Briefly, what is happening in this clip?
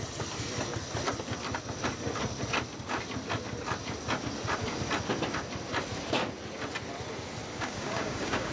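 1920 Advance Rumely steam traction engine running.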